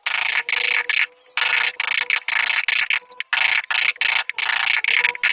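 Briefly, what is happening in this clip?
Wood-carving chisel driven by a wooden mallet into a wooden door panel.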